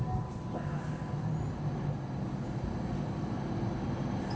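Hong Kong Light Rail Phase I car running, a steady low rumble of motors and wheels on the rails heard inside the passenger cabin, as the train pulls into a stop. Short high chirps begin near the end.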